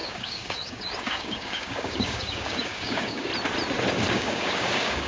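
Birds chirping: many short, quick calls, several a second, over a soft hiss, with a single sharp knock just past four seconds in.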